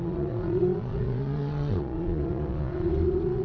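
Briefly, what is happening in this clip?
Porsche 991 GT3's 3.8-litre naturally aspirated flat-six with an Akrapovič exhaust, heard from inside the cabin at track pace.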